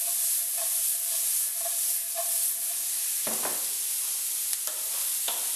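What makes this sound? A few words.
frying pan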